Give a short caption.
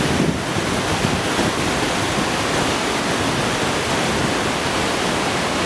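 Mountain waterfall plunging into a rock pool: a loud, steady rush of falling water.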